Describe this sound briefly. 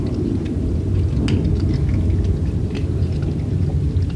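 Kittens crunching dry cat kibble, heard as scattered small crunches and ticks over a steady low rumble.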